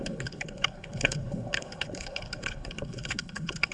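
Underwater crackling: an irregular run of sharp clicks, several a second, over a low rumble.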